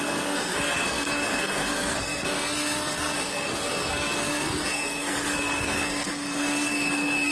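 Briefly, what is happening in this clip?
Makita cordless handheld vacuum cleaner running steadily with a motor whine and airflow rush, sucking up brick dust from freshly drilled holes.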